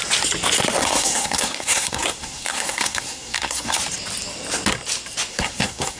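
Irregular clicks and light knocks of handling as the camera is set back onto its stand, with two sharper knocks about four and a half and five and a half seconds in.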